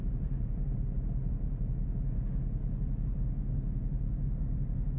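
A car ferry's engines running steadily under way, a deep constant rumble.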